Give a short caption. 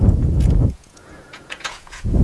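A metal locking hitch pin is pushed through a trailer hitch receiver and capped.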